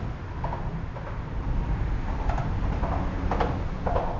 Soundscapes > Urban
AMBTraf Very Busy Traffic Underpass Intermittent Rhythmic Clicking and Thuds from Structure HushAndHarmony
Field recording in an underpass. Dynamic traffic sounds and yeah the title is pretty descriptive. Recorder: ZoomF3 Microphone: Clippy em272 stereo pair enjoy!